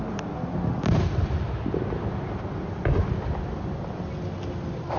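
Aerial fireworks bursting: a loud sharp bang about a second in, a smaller bang about three seconds in, and a fainter one near the end, each trailing off briefly.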